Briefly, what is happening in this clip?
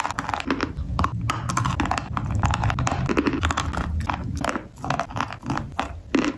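Close-up biting and chewing of a large bar of Snezhok chalk coated in Rozovaya Uzbechka clay paste: dense, steady crunching and crackling as the chalk breaks between the teeth, mixed with wet, pasty chewing.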